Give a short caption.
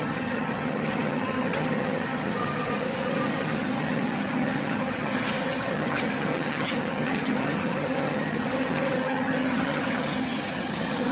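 Demolition excavator and loader diesel engines running steadily, with the excavator's steel bucket scraping and clanking on rubble in several sharp knocks. A backup alarm beeps at times.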